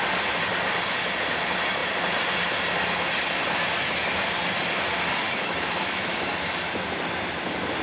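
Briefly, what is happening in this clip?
A CSX coal train's hopper cars rolling steadily past a grade crossing.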